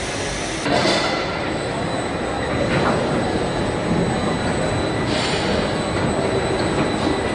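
Car assembly-line machinery running: a steady mechanical hiss and hum with a thin high whine and a few sharp clanks. The sound shifts with a clank about half a second in, and a steadier mid-pitched hum joins near the end.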